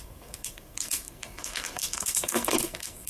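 A metallized anti-static shielding bag crinkling and crackling in irregular bursts as it is opened and handled, busiest in the second half.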